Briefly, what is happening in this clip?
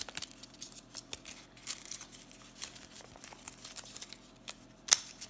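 Folded glossy paper pamphlet being unfolded and handled.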